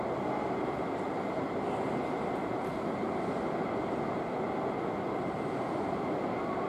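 Twin turbofan engines of a taxiing Boeing 767-300ER airliner at low taxi power: a steady rush of noise with a thin, high, even whine.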